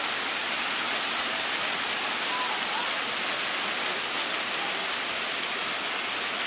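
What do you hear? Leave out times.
Waterfall: water cascading in several thin streams down mossy rocks, a steady, unbroken rushing noise.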